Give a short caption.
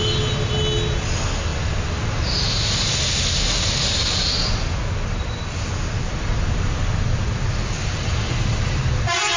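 Road traffic.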